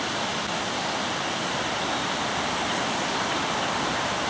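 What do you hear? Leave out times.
Steady outdoor rushing noise with no speech.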